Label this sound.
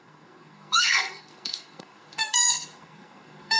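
squeaky toy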